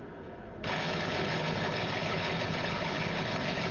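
Workshop band saw motor running with a steady hum and hiss. It comes in suddenly about a second in, after faint room sound.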